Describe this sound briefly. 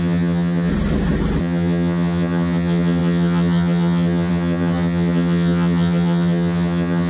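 Inline six-cylinder engine of a 1956 Ford F-250 project truck running steadily at idle, brought back to running condition.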